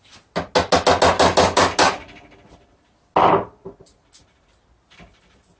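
Rapid run of about a dozen sharp mallet taps, roughly seven a second, on wood, then a single heavier knock about a second later: hand tools working to free a glued half-round dowel from the groove of a wooden jig.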